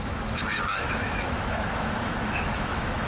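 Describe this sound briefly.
Steady low rumble of road ambience as a police cruiser rolls slowly toward the microphone ahead of the lead runners. A few sharp clicks and brief high chirps sound over it.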